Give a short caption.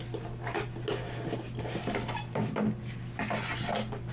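Hands handling trading cards, card packaging and a rigid plastic card holder: scattered light clicks, taps and rustles.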